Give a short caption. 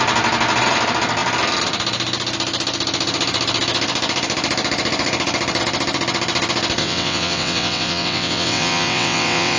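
Impact wrench hammering on a rust-seized 12 mm exhaust heat shield bolt. It gives a few short bursts.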